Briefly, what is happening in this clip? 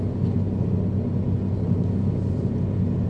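Semi-truck diesel engine idling steadily, a low rumble heard from inside the cab.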